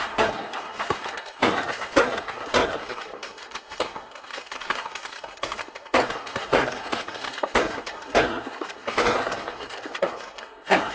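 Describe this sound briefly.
New Year's Eve fireworks going off.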